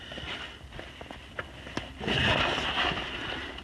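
Handling noise from a tractor's three-point hitch turnbuckle and clevis being worked by hand: faint scattered clicks of metal parts, then about a second of louder rustling a little past halfway.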